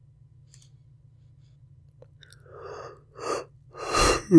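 A man's breathing: a couple of breaths in, then a heavy sigh out that ends in a voiced sound falling in pitch near the end. It comes after a couple of seconds of near quiet with only a faint low hum.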